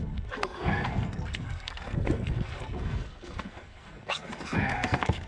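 Wind buffeting the microphone and water slapping against a jet ski's hull, with scattered knocks and two short splashes, one about half a second in and one near the end.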